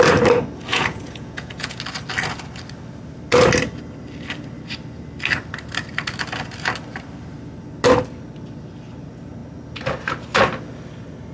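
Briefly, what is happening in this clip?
Ice cubes being knocked out of a plastic ice tray and dropped into a clear plastic cup.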